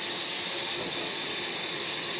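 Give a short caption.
Large vertical band saw running steadily: an even, loud machine noise with a constant hum and a strong high hiss.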